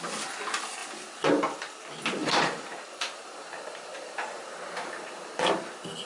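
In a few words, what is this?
hair dryer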